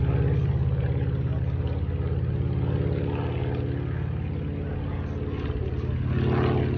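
Boeing Stearman biplane's radial engine droning steadily in flight, with a fast pulsing beat. It swells louder near the end.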